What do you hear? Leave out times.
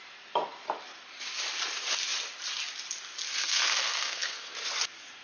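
Plastic bubble wrap rustling and crinkling as cookware is pulled out of a cardboard box, with a series of sharp clinks and knocks as pots, a glass lid and a large pan are handled and set down.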